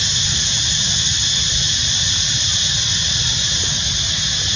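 Steady insect chorus: several high, shrill tones that hold without a break, over a low rumble of wind on the microphone.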